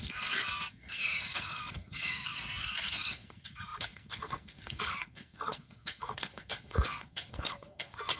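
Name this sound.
coucal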